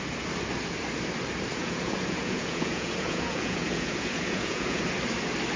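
Steady rush of a shallow stream running beneath a footbridge, its water low in the dry season, with one brief click near the end.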